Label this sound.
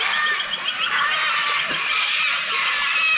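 kookaburra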